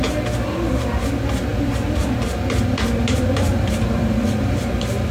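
Shaving brush working lather over the face: soft, squishy brushing with many small irregular crackles and pops. A steady low hum runs underneath.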